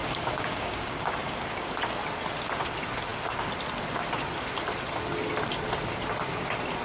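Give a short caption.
Summer rain falling steadily.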